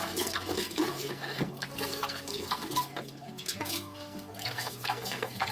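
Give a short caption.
Water sloshing inside a large copper pot and splashing out onto a tiled floor as the pot is rinsed and tipped, in irregular splashes throughout.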